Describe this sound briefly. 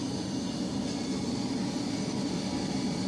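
Steady roar of open gas flames under karahi pans, with butter frying and sizzling.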